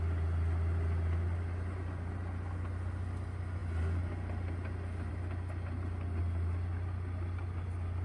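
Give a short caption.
Komatsu D31A bulldozer's diesel engine running with a steady low drone, its level rising and falling slightly.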